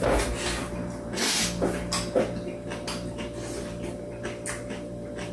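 A man taking two loud breaths through the mouth while eating hot ramen, the second, about a second in, the louder. After them come faint chewing and mouth clicks.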